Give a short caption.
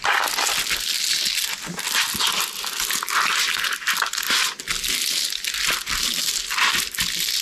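Clear plastic protective film on a diamond painting canvas crinkling as hands press and smooth it flat. It is a continuous run of crackles.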